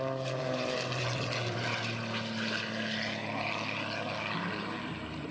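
Super Chipmunk aerobatic plane's piston engine and propeller flying past, the engine note falling in pitch as it goes by. From about a second in, the even note gives way to a rougher, noisier sound as the plane manoeuvres.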